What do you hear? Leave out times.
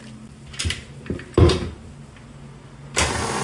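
A few sharp knocks of bowl and utensil handling.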